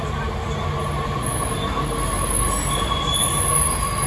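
Beijing Subway Line 8 train pulling into an underground station: a continuous low rumble with a steady high-pitched whine, growing a little louder as the cars pass.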